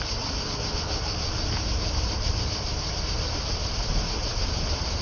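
Steady background noise: a low rumble under a constant high hiss, with no distinct events.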